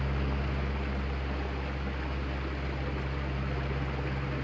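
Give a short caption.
Steady outdoor background noise: an even rushing sound with a low hum underneath, with no impacts.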